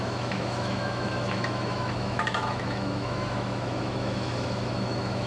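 Steady low machine hum, like a ventilation fan or cooling unit running, with a light click about two seconds in.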